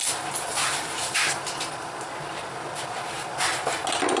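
Small scraping and rustling of a garlic clove being peeled with a small kitchen knife, then a short clatter about four seconds in as things are set down on the kitchen countertop.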